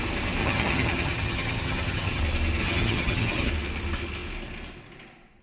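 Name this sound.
tractor engine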